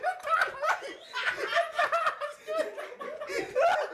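A man laughing in quick repeated bursts as he is massaged.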